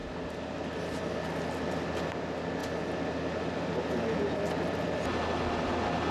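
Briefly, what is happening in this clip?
Steady mechanical hum and rushing noise of an outdoor air-conditioning condenser unit, growing slightly louder.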